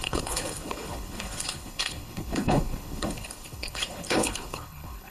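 Car door and cabin handling: a series of knocks and clicks as the door is opened and someone climbs in. The loudest thud comes about two and a half seconds in, with another sharp knock a little after four seconds.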